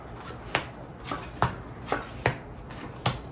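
Casino chips and playing cards handled on a blackjack table: about seven sharp clicks, irregularly spaced.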